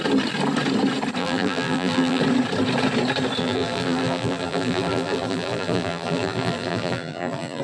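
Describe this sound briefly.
Liquid poured in a thin stream from a large plastic jug into a small bottle, gurgling and splashing.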